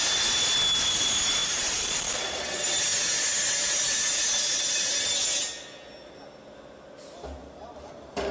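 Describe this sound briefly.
Servo-tracking circular cutting saw of a square-pipe roll forming line cutting off a length of the welded steel square tube.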